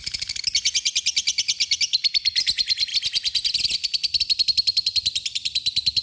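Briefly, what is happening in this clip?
Lovebird singing. A few short chirps open it.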